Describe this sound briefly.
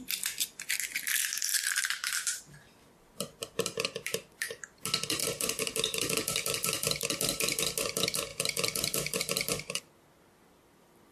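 A wire whisk stirs butter and powdered sugar in a glass bowl.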